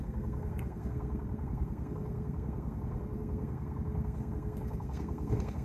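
Small boat engine idling steadily, a low even hum with a fine rapid beat and a held tone.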